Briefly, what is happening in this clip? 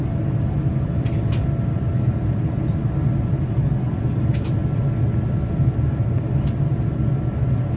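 Steady low drone of engine and airflow noise heard inside the passenger cabin of a Boeing 787-9 Dreamliner, with a faint steady high tone and a few faint clicks.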